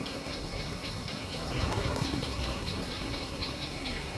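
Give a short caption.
Bush ambience: insects trill steadily in a fast, even ticking.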